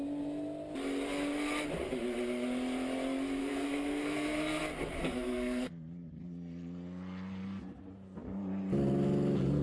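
Calsonic Nissan Skyline GT-R (R32) race car's twin-turbo straight-six under hard acceleration, its note climbing steadily in pitch with a brief drop about two seconds in. It turns quieter and more distant about six seconds in, then loud and full from close to the exhaust near the end.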